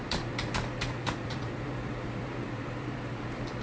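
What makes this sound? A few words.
computer keyboard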